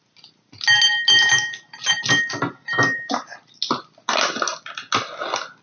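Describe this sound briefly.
Measuring tablespoon scooping flour and knocking against the bowl and flour container.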